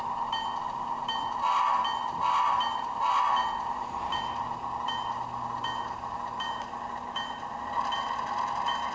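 HO-scale DCC sound model of a Seaboard Air Line RS3 diesel locomotive running, its sound decoder ringing the bell in an even beat, a little under twice a second. Three short horn blasts sound about one and a half, two and a half and three seconds in, the loudest part.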